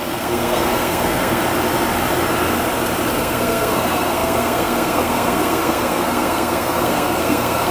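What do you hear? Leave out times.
A few irregular clicks and scrapes of handling.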